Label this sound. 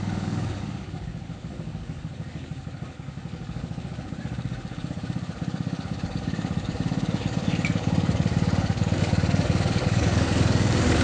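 motorcycle engine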